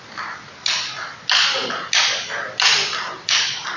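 Table tennis ball knocking back and forth in a fast rally: sharp paddle hits about every two-thirds of a second, with fainter knocks of the ball bouncing on the table between them.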